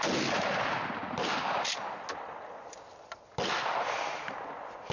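Rifle shots with long echoing tails, several in a few seconds: a loud one just after the start, a weaker one about one and a half seconds in, and loud ones past three and a half seconds and near the end. Among them is a .30-06 round from a scoped Remington Model 760 pump-action rifle. Light metallic clinks come around two and three seconds in.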